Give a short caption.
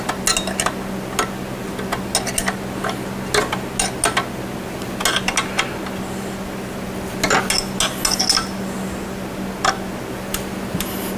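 Open-end wrench clicking and clinking against the nut and metal parts of a DeWalt 788 scroll saw's motor crank and connecting rod as the screw there is turned. The light metallic clicks are scattered.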